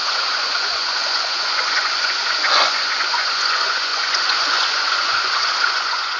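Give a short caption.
A small stream running over stones, a steady rushing hiss.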